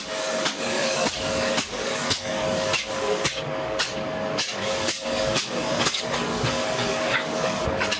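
Hand hammer striking red-hot leaf-spring steel on an anvil at a steady pace of about two blows a second, drawing out the knife blank, over a steady hiss. A few blows come closer together near the end.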